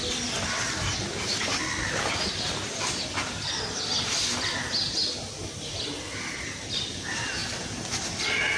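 Birds chirping on and off in the background, with a few brief sharp sounds, the strongest about four seconds in.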